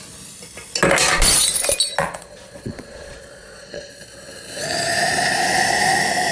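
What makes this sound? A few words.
smoke bomb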